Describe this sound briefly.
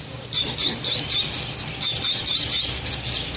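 Nestling birds begging in their mud nest.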